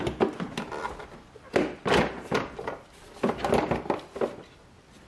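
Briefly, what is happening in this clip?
Hard plastic air intake duct and air cleaner housing parts knocking and clunking as they are handled and fitted back into place under the hood, in irregular thumps and clatters with a few louder knocks.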